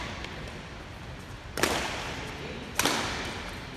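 Badminton rackets hitting a shuttlecock in a rally: two sharp strikes about a second apart, each ringing on in the hall's echo.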